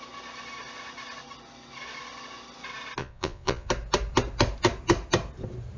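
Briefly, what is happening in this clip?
A bandsaw runs with a steady hum as it cuts a small wooden block.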